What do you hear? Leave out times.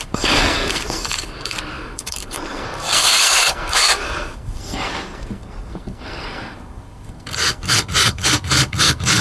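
Cordless drill working a small bit through a plywood template into fibreglass.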